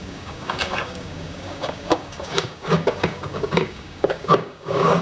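A hand handling a subwoofer driver inside an open wooden speaker cabinet, rubbing and scraping against the wood and wiring. Irregular light knocks and clicks come more often in the second half.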